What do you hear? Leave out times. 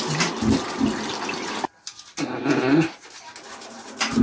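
Kitchen tap running into a steel sink while fish is cleaned by hand in a plastic bowl, with rubbing and scraping under the water.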